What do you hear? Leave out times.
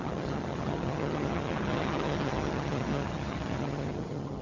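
Ocean surf washing in over rocks.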